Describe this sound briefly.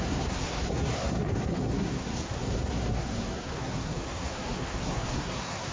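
Heavy rain falling in a steady hiss.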